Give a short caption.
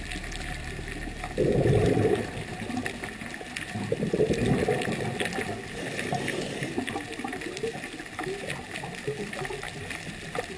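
Underwater sound through a camera housing: a steady faint hiss.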